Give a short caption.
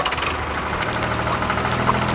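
Tractor engine running with a fast knocking beat.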